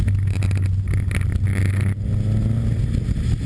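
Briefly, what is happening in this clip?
Subaru Impreza WRX STI rally car's turbocharged flat-four engine working hard through a run on snow, its pitch climbing repeatedly under acceleration and dropping between gears.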